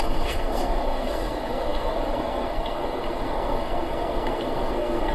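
Ninja drip coffee maker brewing: water gurgling and dripping steadily, after a sharp click right at the start.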